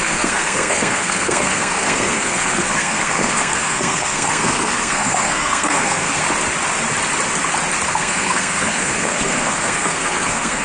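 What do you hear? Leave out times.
Rainwater running steadily down a stone drainage gutter beside a cobbled lane: a continuous, even rush of flowing water.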